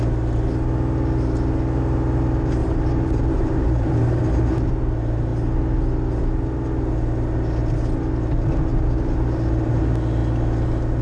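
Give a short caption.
Bobcat E35i mini excavator's diesel engine running steadily under load as the bucket digs out a tree, heard from the operator's seat.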